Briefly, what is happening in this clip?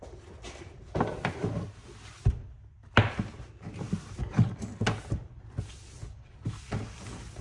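Handling noise on a workbench: irregular knocks and thunks as tools and objects are set down and moved, with the rustle of a cloth wiping the bench top between them.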